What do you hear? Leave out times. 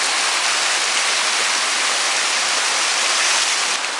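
A rain-swollen creek rushing over rocks.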